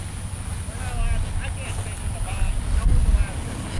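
Wind rumbling on the microphone, with faint distant talking in the middle and two sharp bumps of handling noise, one about three seconds in and a louder one at the end.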